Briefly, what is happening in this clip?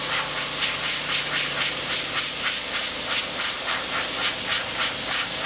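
Compressed-air blower at about 80 PSI hissing steadily as it blows sanding dust off a wooden table top.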